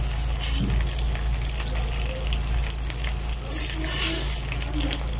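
Whole fish frying in oil in a nonstick pan, with a steady sizzle and crackle that swells briefly about three and a half seconds in.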